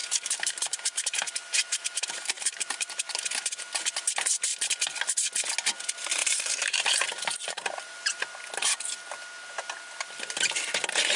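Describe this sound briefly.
Sped-up tile-setting work sounds: rapid scraping and tapping of a trowel working thinset.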